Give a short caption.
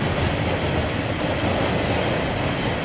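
KiwiRail train rolling past, its wheels running steadily on the rails.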